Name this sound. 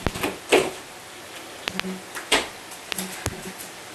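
clicks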